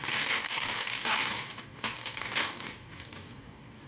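Foil Pokémon booster pack wrapper crinkling as it is handled and pulled open, in a run of short bursts that die away after about three seconds.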